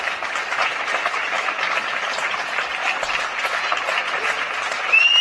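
Many people clapping together from apartment balconies and windows, a steady crackle of applause. Near the end a high whistle rises and holds over the clapping.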